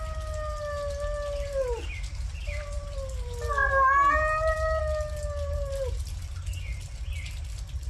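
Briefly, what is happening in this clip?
Two cats, a gray tabby and an orange cat, in a standoff and caterwauling at each other.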